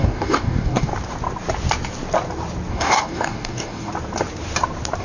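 Wood fire crackling in a steel fire pit, with scattered sharp pops, the loudest about two and a half seconds in.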